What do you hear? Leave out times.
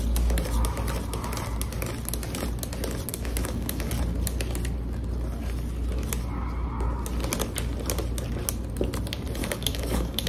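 Cake batter being mixed by hand in a bowl: a utensil clicking rapidly and unevenly against the bowl as it works through the thick flour-and-milk-powder batter.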